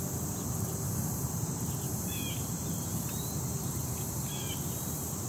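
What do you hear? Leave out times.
Park ambience in the city: a steady high insect chorus, with short scattered bird chirps, over a low steady rumble of distant city traffic.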